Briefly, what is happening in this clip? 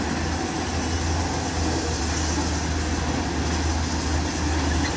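Hyundai 210 crawler excavator's diesel engine running steadily under load.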